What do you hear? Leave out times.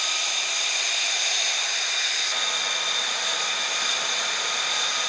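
F-35B Lightning II's F135 turbofan engine running at low power on the ground: a steady jet whine, several high whistling tones over a rushing noise.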